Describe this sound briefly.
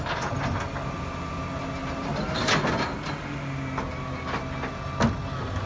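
Side-loading recycling truck at work: the diesel engine runs while the hydraulics whine as the automated arm grabs, lifts and tips wheelie bins.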